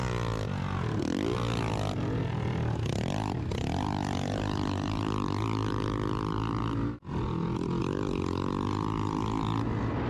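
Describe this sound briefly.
A Honda CRF110's small single-cylinder four-stroke engine running hard, its revs repeatedly rising and falling as the rider accelerates and backs off around the dirt track.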